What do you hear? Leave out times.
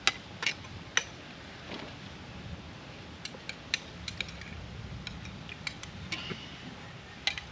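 Metal utensils clinking and scraping against dishes.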